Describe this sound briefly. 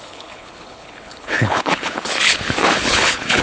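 A faint, still outdoor hush.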